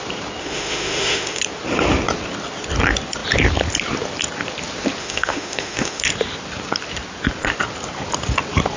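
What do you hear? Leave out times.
Close-miked biting and chewing of black slate pencils.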